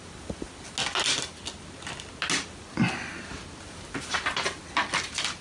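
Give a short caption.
Blu-ray steelbook case and its discs being handled: scattered short clicks and taps.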